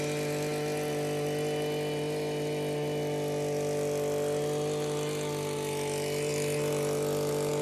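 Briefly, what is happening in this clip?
Mitsubishi TL231 23cc two-stroke brush cutter engine revved to full throttle and held there.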